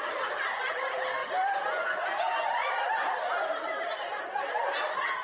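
Many voices laughing and giggling at once, overlapping in a continuous jumble.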